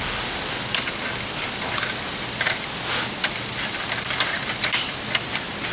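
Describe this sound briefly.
Hard plastic K'nex parts clicking and tapping as the box and its sliding rod latch are handled.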